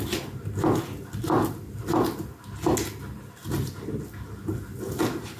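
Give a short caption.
Kitchen knife chopping ham into cubes on a cutting board.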